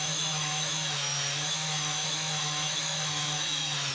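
Electric motor and propeller of a Sport Cub 500 RC plane running at high throttle, held on the ground: a loud, steady whine.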